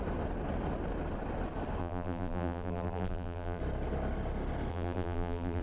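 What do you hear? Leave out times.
Motorcycle being ridden at a steady road speed, heard from the rider's helmet camera: a steady rumble of engine, tyres and wind.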